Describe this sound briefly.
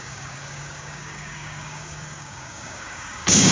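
Low, steady background noise while the firework smokes.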